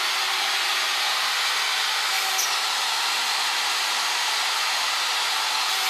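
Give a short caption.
Another machine running steadily: a loud, even hiss that does not change, with a faint hum beneath it. It is a little loud.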